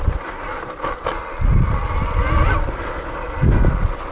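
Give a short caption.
2020 KTM Freeride E-XC electric dirt bike on a woods trail.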